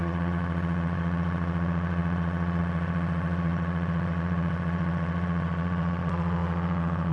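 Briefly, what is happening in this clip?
1978 Dynahoe 160 backhoe's engine running steadily.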